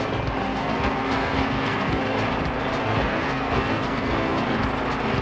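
Helicopter flying overhead: its engine and rotor give a steady drone with a constant humming tone.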